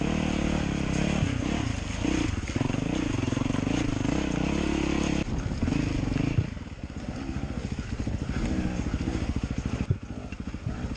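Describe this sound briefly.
Dirt bike engine heard from the rider's helmet, its revs rising and falling with the throttle as it climbs a muddy, rocky trail. It drops off briefly several times and picks up again.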